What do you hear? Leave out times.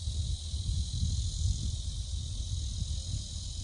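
Outdoor ambience: wind rumbling on the microphone over a steady high hiss.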